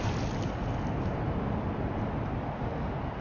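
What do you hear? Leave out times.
Steady low rumble of motorway traffic passing overhead.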